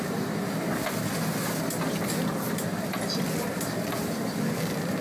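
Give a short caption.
2012 Land Rover Defender's 2.2-litre diesel engine running at a low, steady crawl, heard from inside the vehicle as it creeps over rough, muddy off-road ground, with scattered knocks and rattles from the bodywork and suspension.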